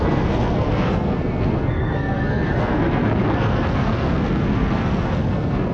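Mind Bender steel roller coaster train running fast along its track, heard as loud, steady wind rush on the microphone over the train's rolling noise.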